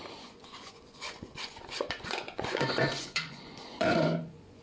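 Clicks, taps and rubbing of a brass-bodied foam cannon being handled and taken apart: its plastic bottle is unscrewed and the head with its siphon tube lifted clear. The loudest knock comes about four seconds in.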